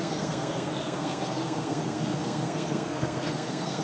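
Steady, low droning hum of a large mass of wild giant honey bees massed on their open hanging combs. A few short, high bird chirps sound over it.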